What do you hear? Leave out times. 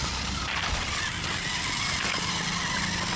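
Remote-control rock-crawler truck's small electric motor and gears whirring steadily as it crawls over tree roots.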